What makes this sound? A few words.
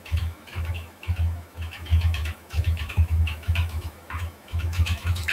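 computer keyboard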